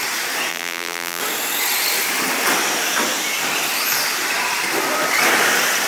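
1/10-scale electric off-road RC buggies racing on an indoor dirt track: a steady, noisy mix of motor and tyre sound, slightly louder about five and a half seconds in.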